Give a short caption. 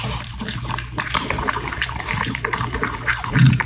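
A French bulldog chewing and crunching treats: irregular bouts of short crunches and jaw clicks.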